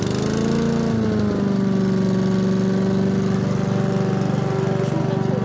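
Petrol push lawn mower engine running just after being pull-started, with its throttle on the fast (rabbit) setting. It picks up speed over the first second, then holds a steady, even run.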